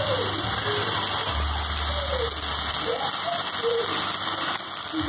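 Onion-tomato masala sizzling gently in a kadai over a gas flame, a soft steady hiss. A few faint bird calls sound over it.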